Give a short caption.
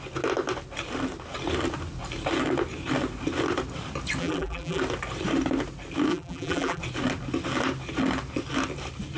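Close-miked chewing of dry baked edible clay: a steady run of crisp, gritty crunches as the piece is ground between the teeth.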